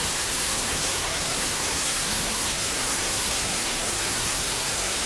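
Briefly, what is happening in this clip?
Steady pink noise: an even, unchanging hiss like the static of a radio not tuned to a station.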